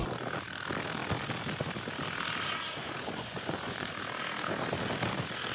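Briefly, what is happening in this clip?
Helicopter rotor and engine running, a loud steady rush with a fast flutter.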